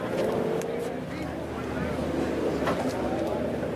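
Indistinct voices of people talking nearby, over a steady low mechanical hum.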